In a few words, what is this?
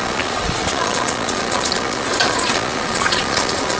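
pouring liquid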